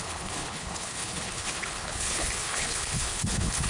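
An animal's sounds with scattered clicks and knocks, busier in the second half, and one sharp knock about three and a half seconds in.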